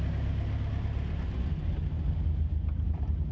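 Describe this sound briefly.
Classic car engines pulling slowly past one after another in short clips that cut sharply into each other.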